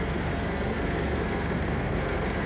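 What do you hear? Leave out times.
Helicopter engine and rotor noise heard from aboard the aircraft.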